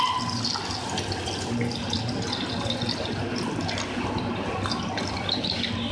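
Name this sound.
pouring liquid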